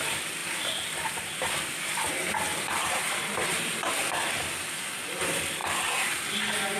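Chicken pieces frying in spice masala in a non-stick pan, sizzling steadily, while a spatula stirs them and scrapes and knocks against the pan about once a second. The chicken is being stirred without pause over the heat until it dries out.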